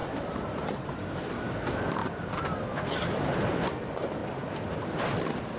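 Tennis crowd between points: a steady murmur from the stands with scattered sharp claps or knocks.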